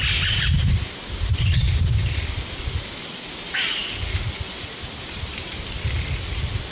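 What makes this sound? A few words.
outdoor ambience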